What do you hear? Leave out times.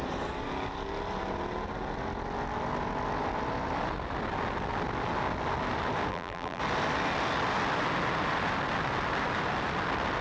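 Twin-turbo 2011 Ford Mustang GT's 5.0 Coyote V8 pulling hard at wide-open throttle, buried in a dense rush of wind and road noise on a camera mounted outside the car.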